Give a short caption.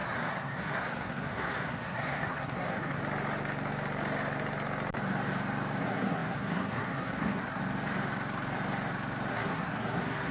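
Small petrol engine running steadily, driving a forage chopper as banana stalks are fed in and shredded.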